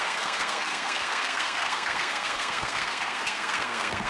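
Audience applauding steadily in a hall as a talk ends.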